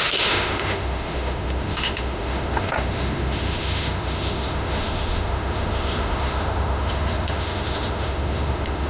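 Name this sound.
air arrow launcher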